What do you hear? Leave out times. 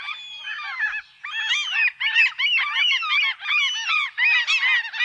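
A flock of birds calling, many shrill, up-and-down calls overlapping in a dense chatter.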